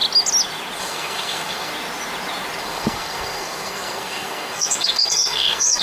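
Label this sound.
reed bunting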